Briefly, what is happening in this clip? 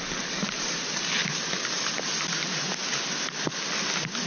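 Rain pattering on wet foliage: a steady hiss with scattered, irregular sharp ticks.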